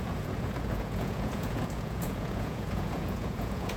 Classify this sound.
Sound effects > Natural elements and explosions